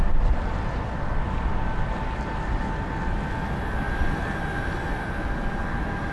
The Wind Harps, Townparks, Co. Leitrim, Ireland - The Sunken Hum Broadcast 38 - Eerie are the Wind Harps and Passing is the Traffic
The public wind harps designed by Mark Garry with the traffic of the N4 passing between Sligo and Dublin.
County Leitrim, Connacht, Republic of Ireland